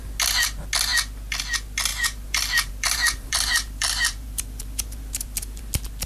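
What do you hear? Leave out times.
Close-miked ASMR trigger sounds.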